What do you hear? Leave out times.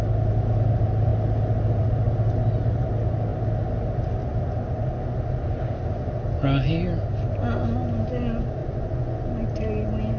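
Steady low rumble of a car driving along a paved road, engine and tyre noise heard from inside the cabin.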